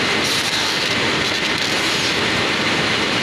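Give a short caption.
Industrial roller machine running steadily: a loud, even mechanical din with a faint steady whine, and a few brief hisses.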